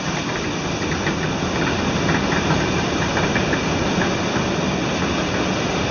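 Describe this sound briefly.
Water-powered up-and-down frame sawmill from 1796 running: the wooden saw frame clatters in a steady rhythm as the blade cuts pine, over the constant rush of water driving the mill.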